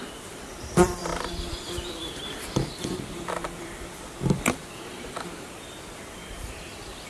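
A flying insect buzzing in short passes during the first half, its steady low drone broken off and resumed, with a few sharp clicks; afterwards only faint outdoor background.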